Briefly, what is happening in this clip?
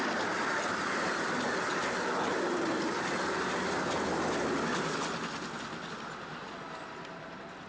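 EP20 dual-current electric locomotive and its Strizh (Talgo) passenger cars passing at high speed.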